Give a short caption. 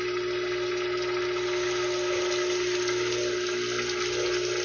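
Brastemp top-loading washing machine running with a steady hum.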